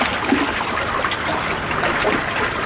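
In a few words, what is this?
water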